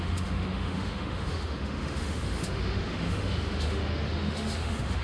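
Steady low outdoor rumble with a few short, faint bird chirps.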